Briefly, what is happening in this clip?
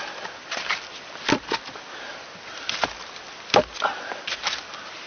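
Firewood being cut to length and handled.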